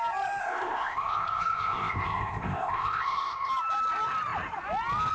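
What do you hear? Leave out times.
People screaming on a water slide: long held, wavering cries that rise and fall, over rushing water.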